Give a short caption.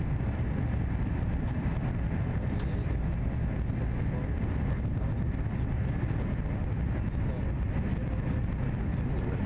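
Steady, loud running noise of an AVE high-speed train at speed, heard from inside the passenger car: a low rumble of wheels on rail and rushing air.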